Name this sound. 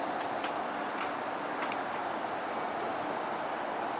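rain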